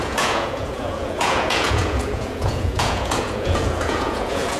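Badminton rackets striking a shuttlecock in a rally: a series of sharp cracks about a second apart, with dull thumps of players' footwork on the court in a large echoing hall.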